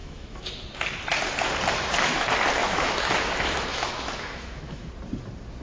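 Snooker audience applauding a shot: a few scattered claps, then applause swelling about half a second in, holding, and slowly fading before it cuts off suddenly near the end.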